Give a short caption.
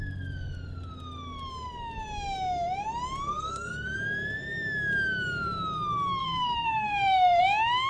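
Emergency vehicle siren sounding a slow wail.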